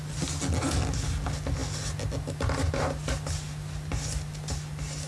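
Sheet of origami paper rustling, with soft scrapes as fingers slide along an edge and press a fold flat, over a steady low hum.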